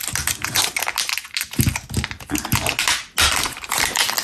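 Hands handling the plastic packaging of a diamond-painting drill pen: rapid, irregular clicking and crinkling of plastic.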